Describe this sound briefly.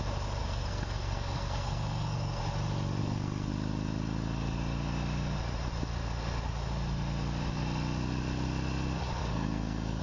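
V-twin motorcycle engine riding along and accelerating several times, its pitch climbing in repeated runs before easing off, over a steady rush of wind and road noise.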